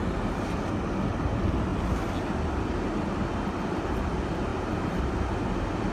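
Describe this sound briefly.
Steady engine and road rumble heard inside a 4x4's cabin as it drives along a rutted dirt track.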